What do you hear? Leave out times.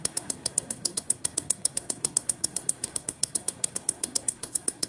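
Three small relays in a transistor-less LED chaser circuit clicking on and off in turn, a rapid, even ticking that keeps time with the running lights.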